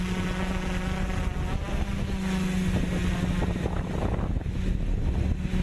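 Multirotor drone's electric motors and propellers buzzing steadily in flight, heard from the camera mounted on the drone; the buzz wavers and roughens for a moment in the middle as the drone turns.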